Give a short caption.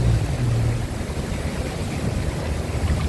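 Motorboat engine running steadily.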